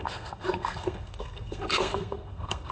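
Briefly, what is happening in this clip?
Clicks and scrapes of a plastic fan control module being pried and pulled off its double-sided tape with a flat screwdriver.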